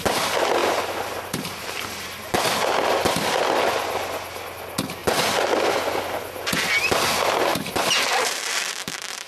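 A consumer fireworks cake firing shot after shot: about a dozen sharp reports as shells launch and break, with crackling after several of them.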